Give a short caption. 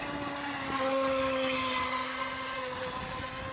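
Feilun FT012 RC racing boat's brushless motor whining at speed: a steady high-pitched tone that dips and returns several times as the boat slows and speeds up again.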